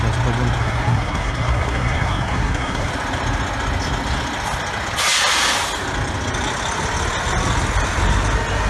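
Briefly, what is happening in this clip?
Diesel engine of a heavy Freightliner Classic wrecker idling steadily.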